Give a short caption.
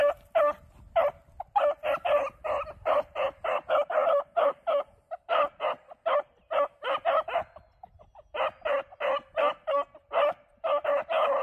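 Two beagle pups giving tongue on a rabbit's scent: high, rapid yips and bawls.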